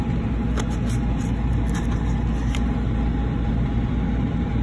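Steady low room hum with a few faint clicks as a cardboard board book is handled and its page turned.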